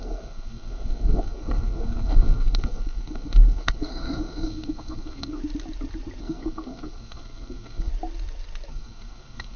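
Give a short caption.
Muffled underwater sound picked up by a submerged camera.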